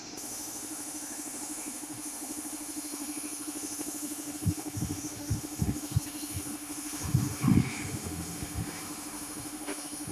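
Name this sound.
spray gun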